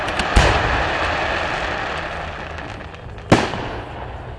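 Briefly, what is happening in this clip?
Aerial fireworks bursting: three loud bangs.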